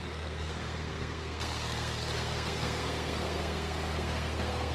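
Heavy multi-axle mobile ICBM launcher trucks running their diesel engines, a steady deep drone. About one and a half seconds in it grows a little louder and a high whine joins it.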